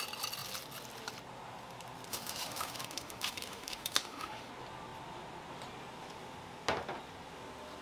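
Metal tongs and a turner clicking and scraping against ceramic plates as grilled fish is plated, in scattered clinks with the sharpest one about four seconds in and another knock about six and a half seconds in. A steady kitchen hum runs underneath.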